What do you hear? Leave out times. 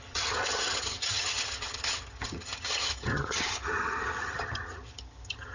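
Small metal chainmail rings clinking and jingling as they are handled and woven: a few scattered sharp clicks over a low steady hum.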